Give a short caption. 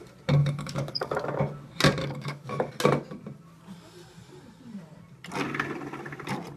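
Plastic parts of a vertical slow juicer click and knock as they are fitted together.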